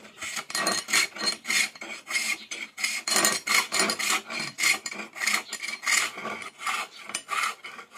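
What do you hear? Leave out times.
Steel chisel shaving a wooden masher turning on a traditional bow lathe.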